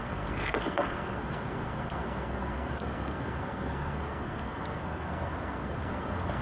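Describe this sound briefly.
Light clinks and knocks of forged pistons and piston rings being handled and set down on a workbench.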